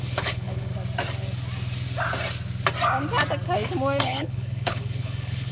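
Noodles and bean sprouts sizzling on a large flat wok while a metal spatula scrapes and clacks against the pan, turning them. A steady low hum runs underneath, and a few brief pitched, wavering sounds come through in the middle.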